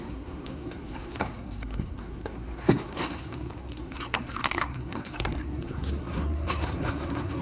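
Corgi crunching and chewing dry kibble from a stainless steel bowl, in repeated quick bursts from about three and a half seconds in. A sharp knock about two and a half seconds in, the loudest sound, as the metal bowl goes down on the floor.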